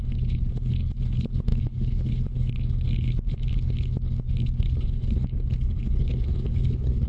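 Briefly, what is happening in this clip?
Inflatable hovercraft's engine and caged fan running steadily at cruising speed over snow, with a steady hiss and scraping from the skirt sliding on the snow.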